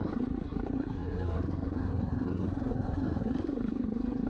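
Dirt bike engine running under throttle, with two short dips in the revs in the first two seconds and a slight rise in revs near the end.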